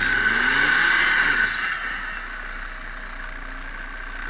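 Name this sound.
car engine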